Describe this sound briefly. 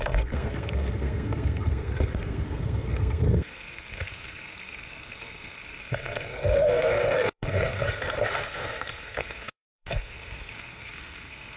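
Scale RC crawler truck, an Axial 4x4, whirring as it crawls through a creek and mud, with water splashing, in three loud stretches that start and stop suddenly.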